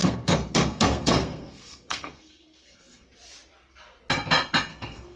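A cooking utensil knocked sharply against a pot and plate: a quick run of about five strikes, one more a moment later, then three more near the end.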